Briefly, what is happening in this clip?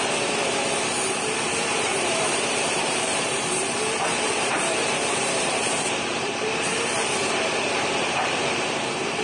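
Compressed-air spray gun hissing steadily as it sprays finish.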